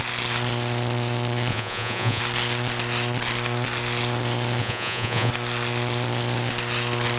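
A steady low buzzing hum with many overtones over a hiss, briefly dipping every half second to a second.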